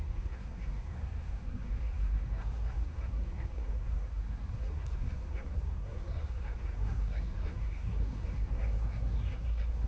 refrath, stadtpark, teich an dolmannstrasse - refrath, stadtpark, teich an dolmanstrasse
mittags an kleinem stadtteich, regentropfen aus dichtem blätterdach, eine kleine gruppe junger stadtdomestizierter zwitschernder enten
soundmap nrw - social ambiences - sound in public spaces - in & outdoor nearfield recordings